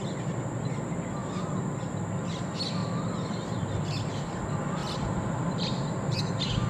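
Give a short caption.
Birds calling outdoors.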